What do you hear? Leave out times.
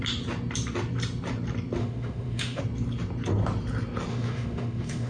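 Metal chopsticks and a spoon clinking and scraping against a metal pot of ramyeon as noodles are stirred and lifted, with close chewing between the clinks.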